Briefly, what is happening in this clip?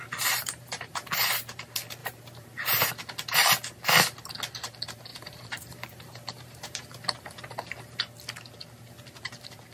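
Close-up eating sounds: chewing jajangmyeon noodles, fried dumplings and kimchi.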